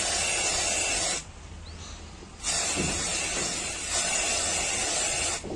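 Aerosol spray-paint can spraying in two hissing bursts: the first stops about one and a half seconds in, and the second runs from about two and a half seconds to nearly six.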